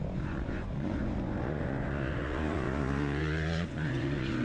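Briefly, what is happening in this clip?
Off-road dirt bike engine heard from the bike itself, revs rising and falling over and over as the rider accelerates, shifts and rolls off the throttle.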